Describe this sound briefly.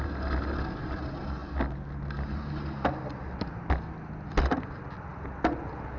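Riding noise from a 2020 Trek Dual Sport 4 hybrid bicycle on the move: a steady rushing rumble, with sharp clicks and knocks here and there.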